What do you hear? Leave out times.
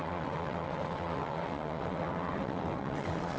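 Osaka Metro 80 series subway train standing at an underground platform, with a steady hum.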